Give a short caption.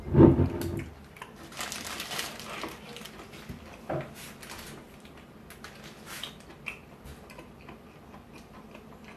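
Close-up chewing and biting of a bulgogi burger, wet and crunchy, with the paper wrapper crinkling in irregular bursts.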